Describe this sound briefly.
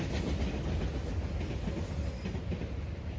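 Freight train of container wagons rolling past: a steady, loud rumble and clatter of wheels on the rails, with brief high-pitched wheel squeals a few times.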